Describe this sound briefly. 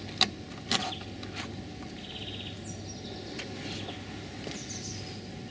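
A cat's claws scratching dry, weathered wood.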